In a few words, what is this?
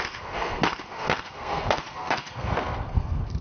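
pistol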